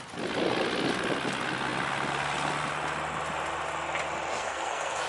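Ursus tractor's diesel engine running steadily, a low even hum under a broad rushing noise.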